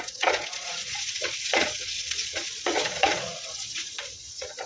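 Chopped onions, chilli flakes and oregano sizzling in hot oil in a non-stick kadai, stirred with a wooden spatula: a string of short scraping strokes over a steady sizzle.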